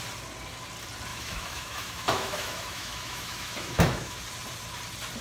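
Oven-roasted spatchcock chicken sizzling in its pan, a steady hiss. It is broken by two knocks, the second a louder thud about four seconds in.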